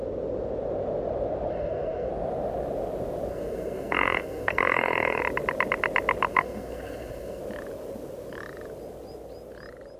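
Rock ptarmigan calling over a steady cold wind. About three and a half seconds in come two short croaks, then a fast rattle of about ten clicks in a second, followed by a few fainter croaks. The wind eases toward the end.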